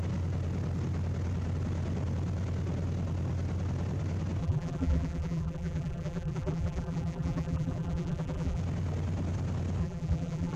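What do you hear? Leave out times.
Boat's engine running steadily, a loud, even low drone heard from on board.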